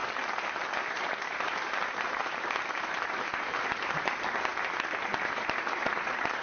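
Audience applause, steady and sustained clapping from a seated crowd.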